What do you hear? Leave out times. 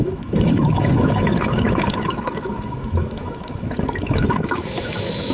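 A scuba diver breathing through an open-circuit regulator, heard underwater.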